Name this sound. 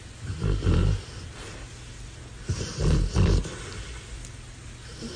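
animal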